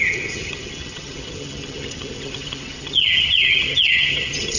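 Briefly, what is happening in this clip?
Songbirds singing and calling.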